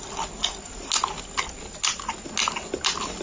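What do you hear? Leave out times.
Close-up eating sounds of a person chewing a mouthful of pork curry and rice, with many irregular wet mouth clicks.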